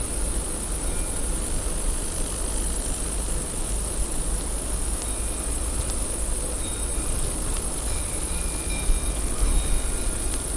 high-tension lines and cows - KODAMA document
Recording made by Hitoshi Kojo during KODAMA residency at La Pommerie